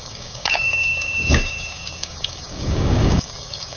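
Breaded chicken strips deep-frying in hot oil: a steady sizzle with small crackles. Under a second in there is a sharp click followed by a thin ringing tone, and around three seconds in a brief low rumble.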